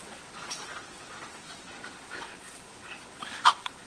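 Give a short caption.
Scattered light clicks and taps as a soldering iron tip and a polyethylene filler strip are worked into a cracked plastic bottle for a plastic weld, over quiet room tone.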